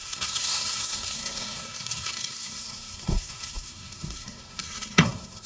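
Jerk chicken sizzling steadily on the grate of an oil-drum jerk pan over the fire, with a couple of short knocks; the louder one comes about five seconds in.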